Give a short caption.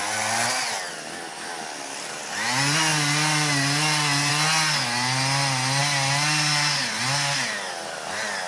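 Husqvarna 55 two-stroke chainsaw cutting branches and a log, its engine revving up and falling back again and again.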